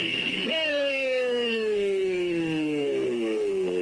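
Race car engine winding down, its pitch falling steadily for about three seconds, then stepping up briefly and falling again.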